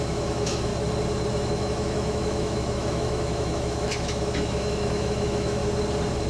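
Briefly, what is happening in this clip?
Diesel railcar engine idling steadily while the train stands at a platform.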